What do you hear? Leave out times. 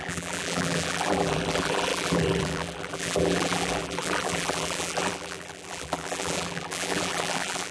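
Plastic bags, packaging and boxes of trash in a dumpster being rummaged through close to the microphone: loud rustling and crinkling that comes in uneven swells, with a few sharp knocks.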